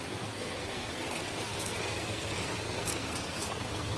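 A vehicle engine idling, a steady low hum that grows a little louder near the end, with a couple of faint clicks.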